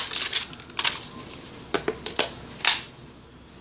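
A thin plastic whipped-topping tub crinkling and crackling as it is squeezed and worked in the hands: a quick cluster of sharp crackles, then single crackles spaced through the next few seconds.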